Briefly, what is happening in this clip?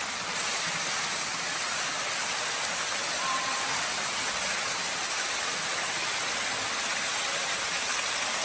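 Steady rushing hiss of water in a steaming thermal pool.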